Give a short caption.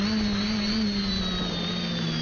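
X550 quadcopter's electric motors and propellers running in flight, heard from a camera on the craft itself: a steady low hum with a high whine over it, the pitch drifting up and down as the throttle changes.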